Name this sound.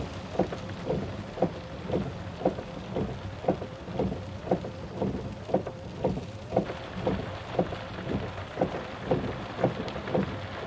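thuds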